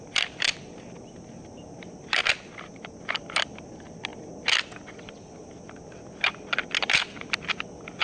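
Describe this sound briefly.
Steady high insect buzz.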